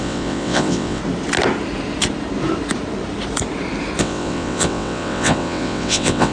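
Blue slime in a plastic tub being poked and pressed with a finger, giving about a dozen short, sharp sticky clicks and pops at irregular intervals. The loudest is a double click about one and a half seconds in.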